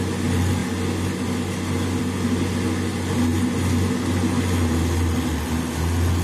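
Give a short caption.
A road roller's diesel engine running steadily and loudly, with a constant low hum that keeps the same pitch throughout.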